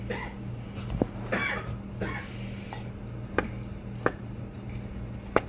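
Bamboo spoon chopping down through a soft cake and knocking on the bottom of the pot: a few sharp, short taps spaced roughly a second apart, with a duller thump about half a second in.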